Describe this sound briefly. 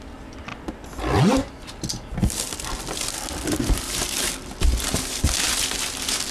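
Plastic shrink wrap being slit and pulled off a cardboard trading-card box: scraping, rubbing and crinkling rustles.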